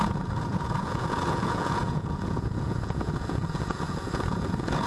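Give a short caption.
Muffled drone inside a Cessna Caravan's cabin, with a few knocks and clatters.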